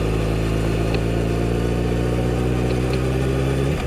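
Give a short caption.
Kawasaki Z900RS inline-four through its full-system exhaust, heard from the saddle while riding.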